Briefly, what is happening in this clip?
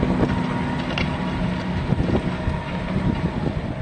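John Deere 6215R tractor's six-cylinder diesel engine running steadily under load while pulling a six-furrow reversible plough, its note shifting a couple of times. Wind buffets the microphone.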